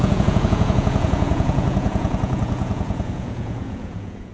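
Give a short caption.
Lanz Bulldog D6516's single-cylinder two-stroke engine running under load as it pulls a flail mulcher.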